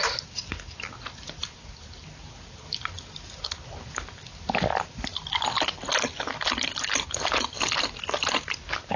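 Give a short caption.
Close-miked wet chewing and biting of spicy seblak with meatballs and noodles, a steady run of small mouth clicks.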